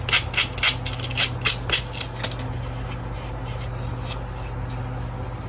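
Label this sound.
sandpaper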